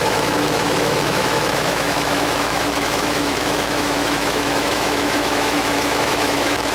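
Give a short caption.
Torpedo TD55A Adriatic tractor's diesel engine running steadily under way, holding an even pitch and level throughout.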